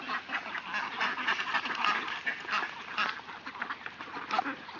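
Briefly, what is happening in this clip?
A large flock of Khaki Campbell ducks quacking continuously while crowding a tray of feed, with many small quick clicks of bills working the mash.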